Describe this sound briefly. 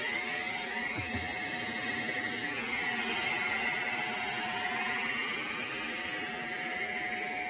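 Shark upright vacuum cleaner running on carpet.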